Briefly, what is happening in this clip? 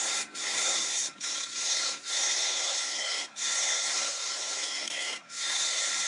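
Lathe gouge cutting into a spinning wood blank, a loud scraping hiss of shavings being peeled off. It breaks off briefly again and again as the tool is lifted and set back against the wood, over a thin steady whine.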